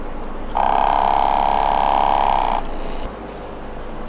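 Battery-powered ATMAN ATOM-2 aquarium air pump running with its case open, its mechanism humming steadily. About a second in, a louder, flat-pitched buzz from the mechanism comes in for about two seconds, then the sound drops near the end; the pump's vibrating mechanism is loud.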